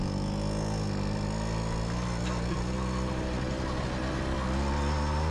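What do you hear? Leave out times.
Tomos A3 moped's small two-stroke engine pulling away and running under way.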